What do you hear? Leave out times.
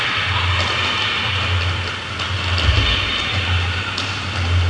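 Quad roller skate wheels rolling on a hall floor during roller derby play: a steady low rumble with a few sharp clicks of skates and contact.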